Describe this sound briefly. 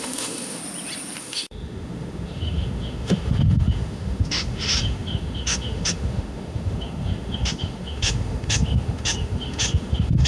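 White-breasted woodswallows calling at their nest.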